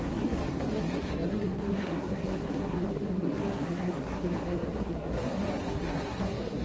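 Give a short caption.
Automatic car wash running over the car, heard from inside the cabin: a loud, steady rush of water spraying against the body and windows.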